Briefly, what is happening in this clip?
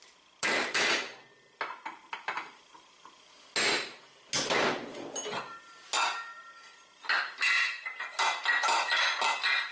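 Hammer striking a steel punch to drive a roller pin home in a Polaris RZR XP 1000 secondary clutch: sharp metallic strikes in several runs.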